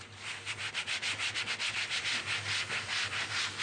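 Bamboo-sheathed printmaking baren rubbed in quick, even strokes over paper laid on an inked gel printing plate, a scratchy rustle that builds up over the first second and then goes on steadily at several strokes a second. This is the burnishing that pulls the monoprint off the plate.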